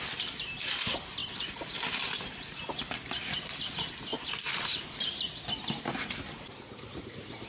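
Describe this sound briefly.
Large machete-like blade hacking through leafy plant stalks.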